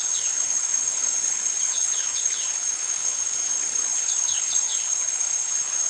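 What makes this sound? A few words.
insects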